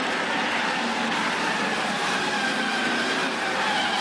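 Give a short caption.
F1 stock car engines running at racing speed as several cars lap the oval. It is a steady roar, with engine notes rising and falling as the cars pass.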